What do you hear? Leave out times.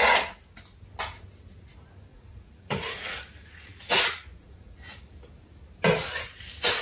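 Steel putty knife scraping filler against a stainless steel mud pan and spreading it over the wall, in about eight short, separate strokes.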